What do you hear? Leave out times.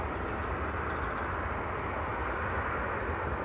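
Steady jet noise from an Airbus A330-343E's Rolls-Royce Trent 700 engines as it rolls out along the runway after landing, heard from a distance, with birds chirping throughout.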